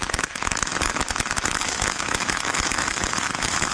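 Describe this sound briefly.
A chain of small crackling ground fireworks going off.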